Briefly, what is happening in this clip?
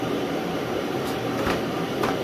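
Portable tank-fed shop heater running with a steady, loud noise, with a few faint clicks of plastic ATV fenders being handled over it.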